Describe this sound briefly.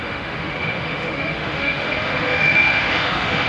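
Boeing 747-400's four General Electric CF6-80C2 turbofans at takeoff power during the takeoff roll: a steady jet roar with a high whine.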